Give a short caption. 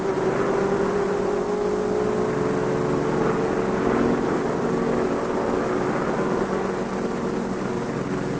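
An engine drone.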